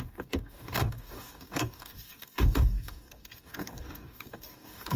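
Half a dozen or so sharp, irregular clicks and knocks as the refitted dashboard air vents and their buttons are worked by hand, checking that they operate.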